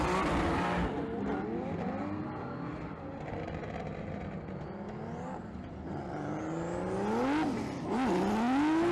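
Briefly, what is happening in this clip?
Drift cars' engines, among them the LS3 V8 of a Fiat Strada pickup, running hard as they slide through corners.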